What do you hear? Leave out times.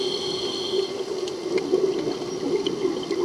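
Scuba diver breathing through a regulator underwater: a hissing inhale with a faint high whistle.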